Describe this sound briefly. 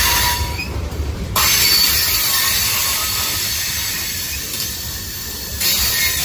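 Freight train cars (covered hoppers and gondolas) rolling past on the rails, with a steady rumble of steel wheels on track and high-pitched wheel squeal. The sound gradually gets quieter.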